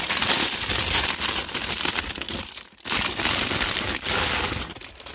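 Clear plastic packaging bag crinkling and rustling as hands open it and work a plush toy out, with a brief break about two and a half seconds in.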